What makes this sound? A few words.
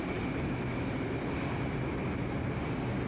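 metro station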